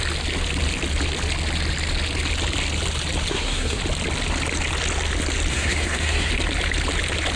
sonntag nachmittags am wasser - brunnen - spielgelände. kinder und erwachsene, dichtes treiben.
soundmap nrw: social ambiences, art places and topographic field recordings